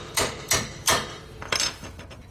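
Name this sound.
hammer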